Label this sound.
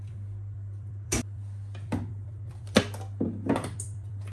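kitchen utensils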